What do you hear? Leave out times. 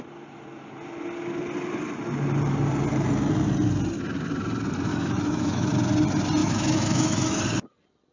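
Engine of an eight-wheeled armoured personnel carrier running as it moves along, with a steady engine hum that grows louder.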